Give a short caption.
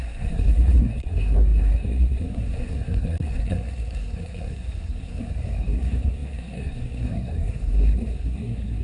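Old Jeep driving along a rough dirt trail, picked up by a camera on its hood: a steady, uneven low rumble of engine and road, with occasional jolts from the bumps.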